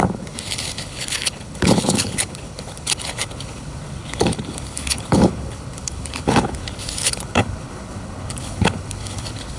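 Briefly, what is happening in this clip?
Snap-off utility knife blade slicing and shaving bars of glittery soap: each cut is a short, crisp crunch.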